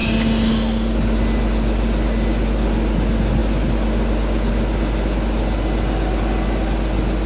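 Steady low rumble and hum of a large passenger ferry's machinery and ventilation, heard from its open deck while it lies at the quay.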